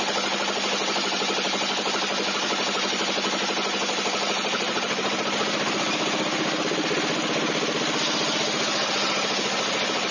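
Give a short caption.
A sawmill's large circular saw, a 60 cm blade with zigzag-set teeth, running steadily while ripping a squared timber lengthwise into planks. It makes a loud, continuous whining hiss that strengthens and eases a couple of times as the cut goes on.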